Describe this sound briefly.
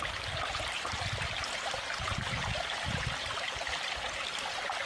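A stream runs steadily, with irregular dull knocks of a knife cutting beef liver on a wooden cutting board.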